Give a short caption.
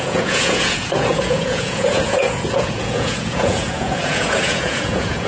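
Metal ladle stirring and scraping green curry paste around a metal wok in irregular strokes, over a faint sizzle of the paste frying.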